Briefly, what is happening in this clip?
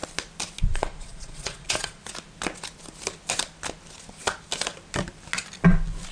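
A tarot deck being shuffled by hand: a quick, irregular run of card slaps and flicks.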